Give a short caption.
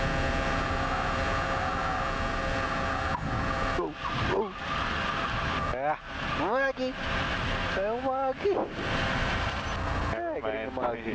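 Cessna 172P's four-cylinder Lycoming engine and propeller droning steadily at reduced power, heard inside the cabin during the approach and landing.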